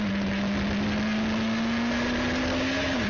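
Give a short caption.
Dallara F302 Formula 3 car's two-litre four-cylinder engine running hard on track. Its loud note rises and falls with the throttle, with a few sudden pitch jumps at the gear changes.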